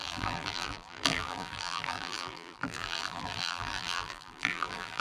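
Spoon stirring thick macaroni and cheese in a stainless steel saucepan, scraping and clinking irregularly against the pot, with a few sharper knocks.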